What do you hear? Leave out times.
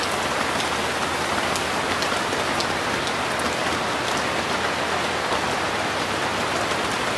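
Steady rain: an even hiss with scattered sharp ticks of drops striking.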